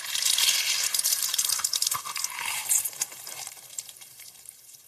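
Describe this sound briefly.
Wet squelching of a peeled banana squeezed in a fist, the soft pulp squishing out between the fingers.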